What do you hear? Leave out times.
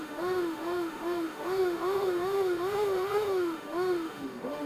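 Sport motorcycles riding in a pack: the engines run at a steady cruise with slowly gliding pitch.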